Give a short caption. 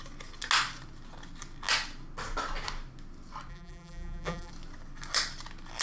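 Hands handling and opening trading card box packaging.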